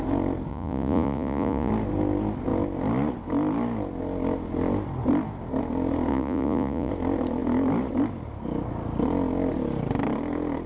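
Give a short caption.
KTM EXC-F 250's single-cylinder four-stroke engine under hard riding, its pitch rising and falling continuously as the throttle is worked, with occasional knocks and rattles.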